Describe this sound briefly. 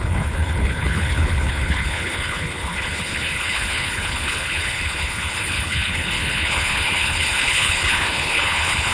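Airflow buffeting the camera microphone while flying under an open ram-air parachute canopy.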